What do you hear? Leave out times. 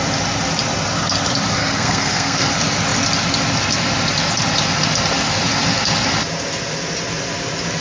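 Chicken skins deep-frying in oil: a steady sizzle with scattered sharp crackles and pops.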